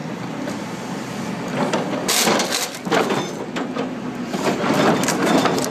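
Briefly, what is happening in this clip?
An Epson R200 inkjet printer being crushed under a digger, its plastic cracking and splintering continuously over the digger's running diesel engine.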